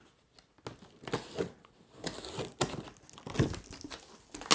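Cardboard shipping box being opened: the packing tape slit along the top, then the flaps crinkling and scraping as they are pulled open. Irregular rustles and clicks start about a second in, with the loudest crinkle near the end.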